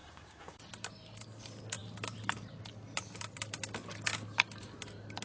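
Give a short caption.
Outdoor cooking sounds: a metal spoon and ladle clinking against a steel pot and a stainless steel mixing bowl, with scattered sharp clicks and occasional bird or chicken calls.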